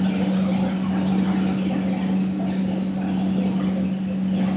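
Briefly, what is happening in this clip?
Steady low hum, one unchanging tone, over a faint even hiss.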